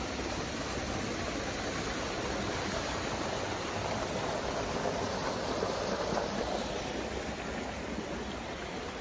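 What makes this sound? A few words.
stream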